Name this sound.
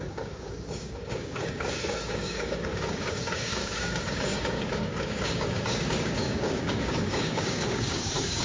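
freight train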